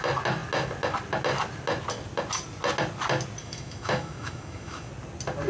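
Light, irregular clicks and taps of a table knife against buttered buns and the flat pan as butter is spread over them, thinning out about three and a half seconds in.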